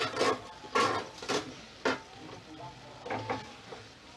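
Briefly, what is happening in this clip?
A wooden spoon stirring beans in an aluminium cooking pot, knocking sharply against the pot several times.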